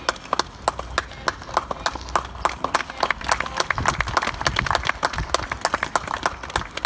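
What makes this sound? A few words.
clapping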